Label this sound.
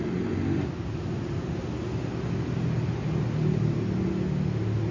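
truck engine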